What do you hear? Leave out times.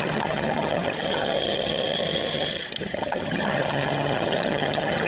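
Scuba diver breathing through a regulator, heard underwater.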